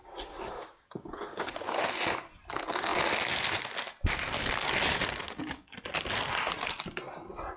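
Plastic bags of LEGO pieces being pulled from a cardboard box and handled: crinkling plastic in several bursts of a second or two each, with short breaks between.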